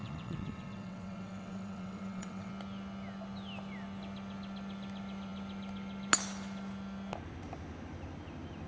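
A steady low mechanical hum, with birds calling over it in quick falling whistles and short trills. A sharp click is the loudest sound, about six seconds in, and the hum stops about a second later.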